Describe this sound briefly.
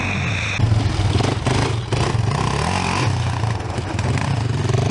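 Quad bike (ATV) engines running and revving on a loose stony dirt track.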